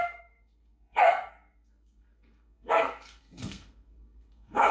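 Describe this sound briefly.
Samoyed barking at a treat on the floor: a quick double bark.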